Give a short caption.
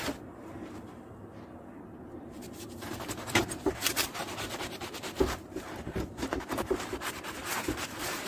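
A soapy sponge scrubbing greasy wooden kitchen cabinet doors: a wet, scratchy rubbing in quick back-and-forth strokes.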